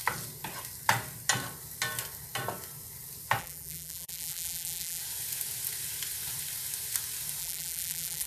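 A spatula scrapes and taps against a frying pan while stirring egg bhurji with capsicum, about two strokes a second. The stirring stops about three and a half seconds in, leaving the steady sizzle of the egg and capsicum frying in oil.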